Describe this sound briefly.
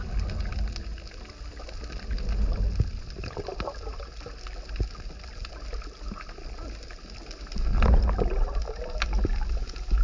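A few scattered knocks and handling sounds.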